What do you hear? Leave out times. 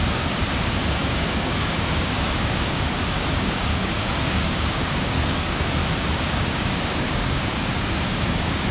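Waterfall pouring into its pool: a loud, steady rush of falling water.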